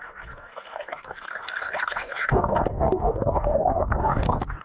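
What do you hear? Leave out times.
Spring water from the mountain running from a village fountain tap and splashing.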